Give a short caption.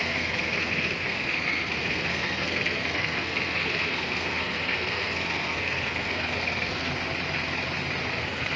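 Engine of an odong-odong mini tourist train, an Isuzu Panther engine, idling steadily with a constant hiss-like clatter.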